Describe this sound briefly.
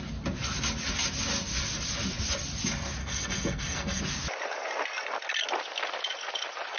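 Pressure washer spraying water onto a portable metal charcoal grill, switched on and off.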